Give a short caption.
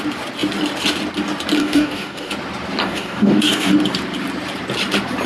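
Fingers mixing a thick, wet spice paste in a stainless steel plate: quiet squishing and scraping, with irregular light clicks against the metal.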